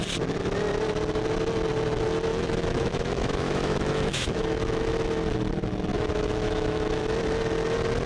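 Twin-turbocharged 440-cubic-inch alcohol-fuelled Chevy race engine running hard at a nearly steady high pitch, heard from a camera mounted on the open-wheel car at speed. Two brief sharp bursts cut through, about four seconds apart.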